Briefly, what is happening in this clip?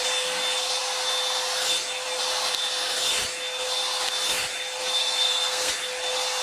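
Revlon One-Step hot air brush running.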